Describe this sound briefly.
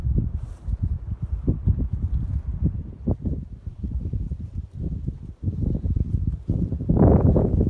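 Wind blowing across a phone's microphone: an uneven low rumble that swells and drops in gusts.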